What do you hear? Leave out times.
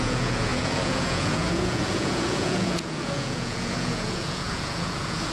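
JCB Loadall telehandler's diesel engine running, its pitch rising and falling as it revs up and settles while the machine moves and lifts bales.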